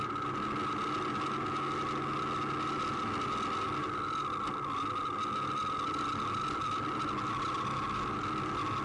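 Motorcycle engine running steadily at low, even revs, heard close from an onboard camera, with a steady high whine over it.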